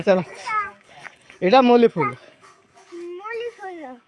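Speech only: people talking in short phrases, a child's voice among them.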